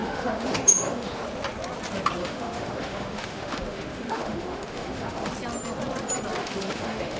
Osaka, Osakajo, Osaka Castle - west entrance
a swarm of tourists walking in both directions. just entering but seems like a busy place, visited frequently, jiggling with people. recording reverberate by a gate passage nearby.